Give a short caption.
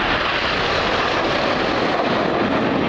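Formation of BAE Hawk T1 jet trainers flying past overhead, their Rolls-Royce Adour turbofans giving a steady, even rush of jet noise with no rise or fall.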